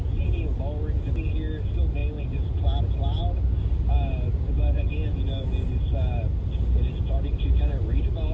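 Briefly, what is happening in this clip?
Steady low road and engine noise inside a moving car, with indistinct voices talking throughout.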